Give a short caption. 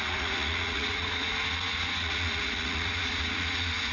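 Sportbike engine at speed on a race track, heard from an onboard camera under heavy wind rush.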